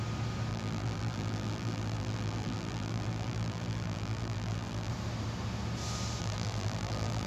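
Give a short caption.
Diesel trains running at a station platform.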